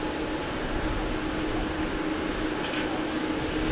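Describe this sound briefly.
Boeing 737-800's CFM56-7 turbofan engines running on final approach and touchdown: a steady jet roar with a constant low hum through it.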